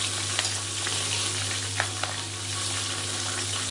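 Hyacinth bean (avarekai) pod peels deep-frying in hot oil, sizzling steadily with a few sharp crackles, as a wire skimmer stirs them in the kadai. A steady low hum runs underneath.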